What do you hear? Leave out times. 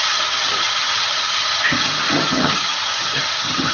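Vegetables sizzling in a hot wok over a gas flame, a steady frying hiss that eases slowly. A metal spatula scrapes and knocks against the pan now and then as the broccoli is stir-fried.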